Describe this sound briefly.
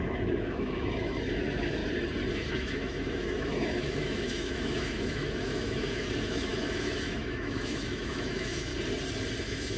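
High-pressure drain jetter running: a steady rush and hiss of water as the jet hose works through a blocked drain pipe, with spray escaping from the open pipe fitting, clearing the blockage.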